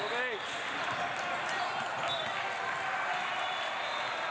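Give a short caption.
Busy indoor volleyball hall: steady chatter of many voices.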